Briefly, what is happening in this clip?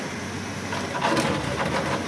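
Halla 130W wheeled excavator's diesel engine running under hydraulic load while it digs and loads soil. Irregular knocks and clatters come as the bucket scrapes and dumps earth into a steel tractor trolley.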